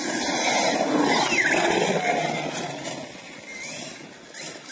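Radio-controlled off-road buggy speeding over loose sand and gravel, its motor whine bending up and down over the hiss of tyres spraying grit. It is loudest in the first two seconds as it passes close, then fades as it drives away.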